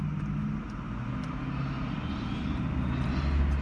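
Low, steady vehicle engine hum heard from inside a car, swelling a little about three and a half seconds in.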